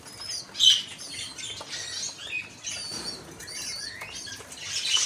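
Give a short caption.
Pigeon squabs begging to be fed: quick, high squeaky peeping with wing-flapping, as their parents start feeding them.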